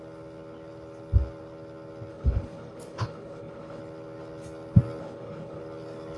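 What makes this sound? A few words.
hum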